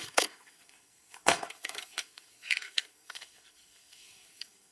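Stiff clear plastic toy packaging crackling and crunching as it is handled and pulled apart, in irregular bursts, the loudest about one and a half seconds in.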